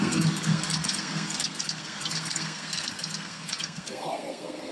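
Ride-on miniature railway train running along the track: a steady low hum with irregular clicks and rattles from the wheels over the rails. The hum fades away near the end.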